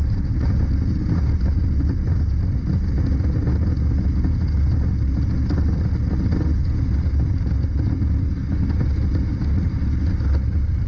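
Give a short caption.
Honda CB500X parallel-twin motorcycle cruising on the highway, heard from the rider's position: heavy wind rumble on the microphone over the engine's steady drone.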